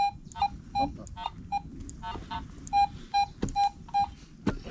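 Handheld metal detector or pinpointer beeping: a short beep at one steady high pitch, repeated about three times a second in two runs with a short break between them. A couple of sharp knocks come near the end.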